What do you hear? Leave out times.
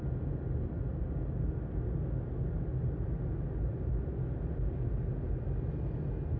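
Steady low rumble of a BNSF freight train of covered hopper cars rolling past a level crossing, heard from inside a stopped car's cabin.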